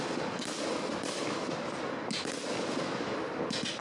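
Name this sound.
fireworks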